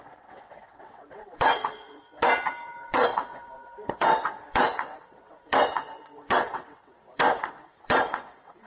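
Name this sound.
gunshots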